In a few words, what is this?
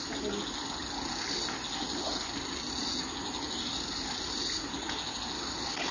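insects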